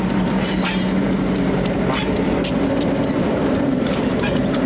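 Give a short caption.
A train of passenger coaches rolling past behind an EMD SD-9 diesel locomotive, its wheels clicking irregularly over the rail joints. Under the clicks is the locomotive's steady engine hum, growing fuller as the SD-9 draws close.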